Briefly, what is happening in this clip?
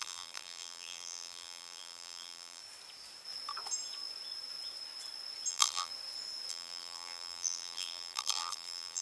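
A steady, high-pitched insect trill runs throughout.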